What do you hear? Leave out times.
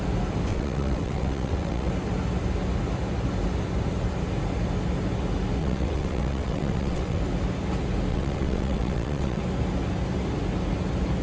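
Steady cabin noise inside an Airbus A320 airliner in flight: the rush of air along the fuselage over the low drone of the jet engines.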